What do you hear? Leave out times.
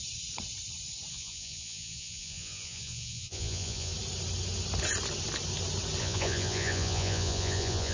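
Steady, high-pitched chorus of insects.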